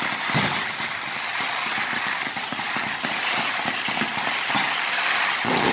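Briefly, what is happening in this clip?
Aerial fireworks display.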